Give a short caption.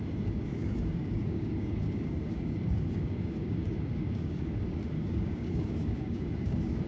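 Cabin sound of a Boeing 737-800 taxiing: jet engines running at low, steady taxi power with a low rumble and a faint steady whine.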